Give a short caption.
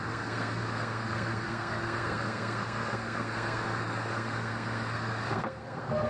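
R160 subway train running through a tunnel: a steady rush of wheel and rail noise over a low hum.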